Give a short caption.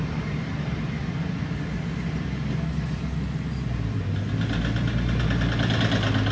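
Diesel engine of earthmoving equipment (small bulldozer or dump truck) running under working load.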